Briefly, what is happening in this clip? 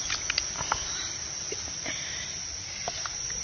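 Wooden pestle stirring and knocking in a wooden mortar of wet chili sauce, a few scattered light knocks over a steady high hiss.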